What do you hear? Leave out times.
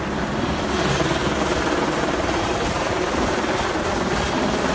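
Police helicopter flying overhead, its rotor beating steadily over a dense, continuous engine and rotor roar.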